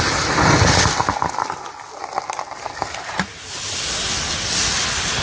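Thermite burning on an engine block: a steady hiss with scattered crackles and pops, and one sharper crack about three seconds in.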